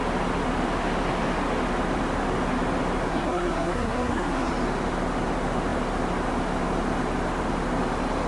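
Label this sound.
room tone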